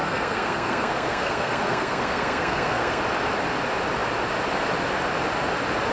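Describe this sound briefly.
Steady rushing water of Smokey Hollow Falls and the shallow rapids over the rocks below it, an even, unbroken sound.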